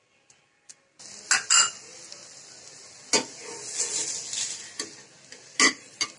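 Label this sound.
frying paratha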